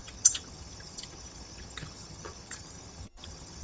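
A person biting into and sucking on a raw lemon wedge: a sharp wet click about half a second in, then a few faint wet mouth clicks.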